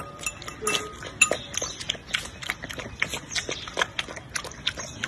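Pit bull puppy with its muzzle in a bowl, its mouth making quick, irregular wet smacks and clicks as it feeds.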